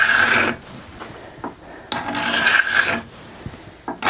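Freshly sharpened steel card scraper pushed along a wooden board in repeated rasping strokes, lifting fine shavings. There are three strokes about two seconds apart: one ends just after the start, one comes at about two seconds, and one begins near the end.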